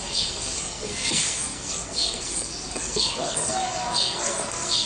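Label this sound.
bird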